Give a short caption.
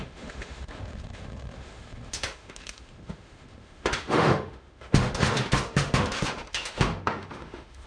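LED backlight strips and thin metal and plastic parts of a flatscreen TV being pried off and handled by hand: irregular bursts of rapid clicks, clatter and rattling separated by short pauses. A low steady hum runs underneath.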